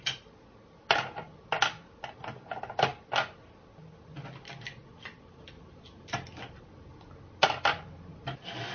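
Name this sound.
toy motor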